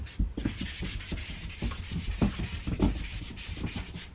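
Rubbing and scraping with many irregular soft thumps, as a person shuffles on hands and knees and brushes against a mattress and wall.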